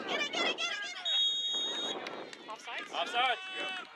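High-pitched shouts and calls from players and spectators at a youth soccer game. A single steady, high whistle blast lasting about a second starts just after a second in, typical of a referee's whistle stopping play.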